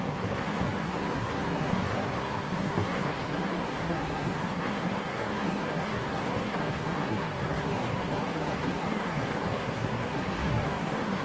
Irrigation waterway, The sound of water